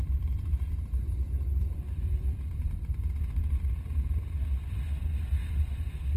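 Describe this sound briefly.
Nissan 350Z's 3.5-litre VQ35DE V6 running at low revs as the car rolls slowly, a steady low rumble.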